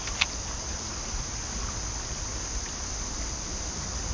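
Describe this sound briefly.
Wind rumbling on the microphone, over a steady high drone of insects.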